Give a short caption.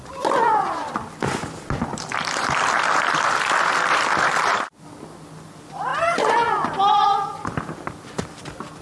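Tennis rally on a clay court: racket-on-ball strikes with players' grunts on their shots.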